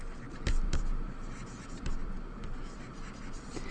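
Stylus writing on a tablet screen: faint scratching strokes with a few sharp taps.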